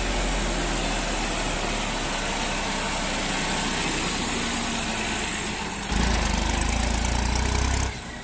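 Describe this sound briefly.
Massey Ferguson 9500 Smart tractor's 58 hp diesel engine running with a loaded brick trolley hitched.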